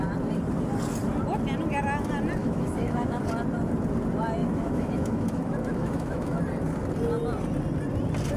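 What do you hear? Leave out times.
Steady engine and road rumble heard from inside a moving vehicle, with wind rushing through the open window. Voices can be heard faintly over the noise.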